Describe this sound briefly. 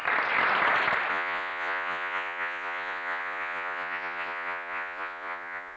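Theatre audience applauding.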